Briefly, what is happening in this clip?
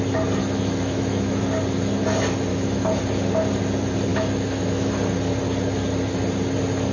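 Wooden spatula stirring and tapping vegetables frying in a wok on a gas stove, over a steady hum.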